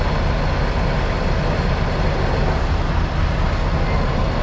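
Semi-truck diesel engine idling steadily, heard from the cab with the window open.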